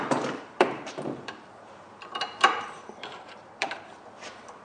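Irregular metallic clicks and scrapes as a long screwdriver is worked into the bore of a corroded brass ball valve held in a vise, wedged in to jam the ball so the stem can be turned out. The loudest knock comes about two and a half seconds in.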